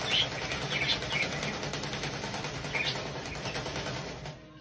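A caged parrot making a few short, high-pitched calls over a steady background hum; the sound drops away near the end.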